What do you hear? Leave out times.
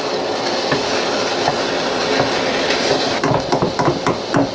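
Ground chorizo sizzling in a frying pan.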